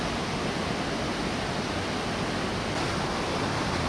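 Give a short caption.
The Dora river in flood, muddy water rushing hard and churning against a bridge pier and under a railway bridge: a steady, unbroken rush of water.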